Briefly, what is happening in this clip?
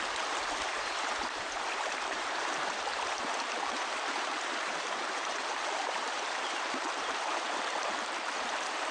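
River water flowing steadily around a wading angler: a continuous, even rush of current.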